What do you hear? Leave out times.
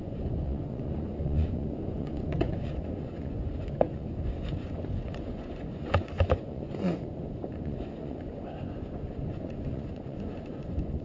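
Fat bike riding through snow: a steady low rumble of wind on the microphone and the wide tyres rolling.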